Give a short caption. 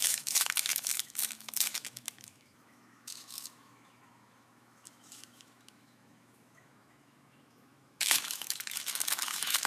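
Plastic and foil snack wrappers crinkling and tearing as they are opened by hand, in three bursts.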